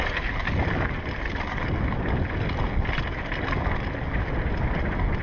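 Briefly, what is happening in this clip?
A Commencal Supreme DH downhill mountain bike rattling and clattering as it runs over a rocky gravel trail, with many small knocks from the tyres and bike hitting stones. Wind noise on the microphone runs throughout.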